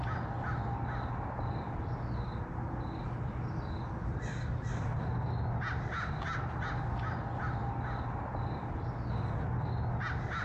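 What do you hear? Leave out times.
Crows cawing in three bouts of quick harsh caws, over a steady low hum, while a small bird repeats a faint high note throughout.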